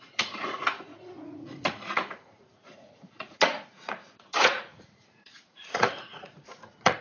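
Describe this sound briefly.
Pine boards knocking together and onto steel pipe clamps during a glue-up, with sharp metal clinks from the clamps and some rubbing and sliding of wood between the knocks, at irregular intervals.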